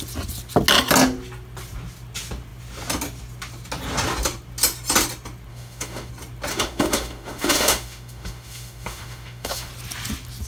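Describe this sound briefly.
A kitchen knife cutting raw butternut squash on a cutting board: irregular sharp knocks as the blade goes through the firm flesh and hits the board, with pauses between cuts.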